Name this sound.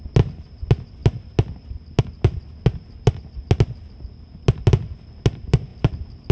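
fireworks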